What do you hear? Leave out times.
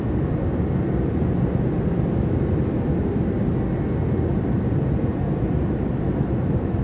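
Steady cabin noise inside a Boeing 787-9 airliner on final approach: engine hum and rushing airflow, with a few faint steady tones running through it.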